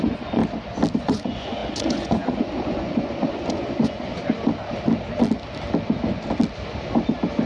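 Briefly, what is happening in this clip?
Kintetsu electric commuter train running, heard from inside the carriage: a steady hum under low rumble, with frequent irregular clicks and knocks from the wheels running over the track.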